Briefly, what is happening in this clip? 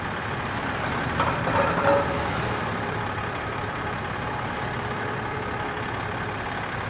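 City street traffic: a steady rumble of engines idling and pulling away, with engine pitch rising and falling.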